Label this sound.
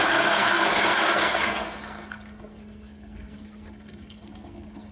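toilet flush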